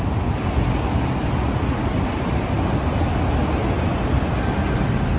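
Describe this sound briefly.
Steady street noise of city traffic mixed with wind on the microphone, with a fluctuating low rumble.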